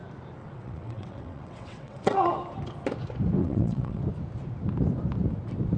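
A tennis ball struck hard by a racket about two seconds in, a single sharp crack with a short ring after it, followed by a few lighter knocks of the ball and low murmuring voices.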